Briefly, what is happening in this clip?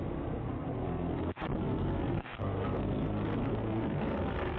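Honda Rancher 350 ATV's single-cylinder four-stroke engine running under way on a dirt trail, with heavy wind buffeting on the microphone.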